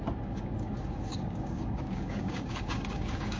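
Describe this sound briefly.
Steady low hum of a parked car running, heard from inside the cabin, with faint scattered clicks and rustles of a paper food box being handled while eating.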